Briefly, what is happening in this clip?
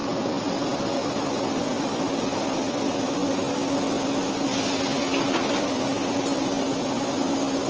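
Continuous casting machinery in a steel plant running steadily: a constant hum under a broad rushing hiss.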